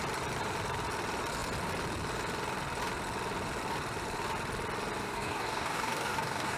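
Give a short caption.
Coleman mini bike's small single-cylinder four-stroke engine running steadily under way, loud and close to the microphone.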